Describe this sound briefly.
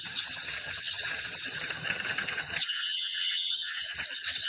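ACTEON piezoelectric ultrasonic handpiece with a Perfect Margin tip running along the margins of crown-prepared front teeth: a steady high whine with hissing water spray.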